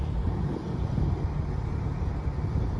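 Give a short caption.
Semi-truck diesel engine idling with a steady low hum.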